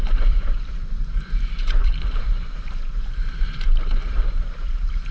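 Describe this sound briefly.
Stand-up paddle strokes through calm sea water.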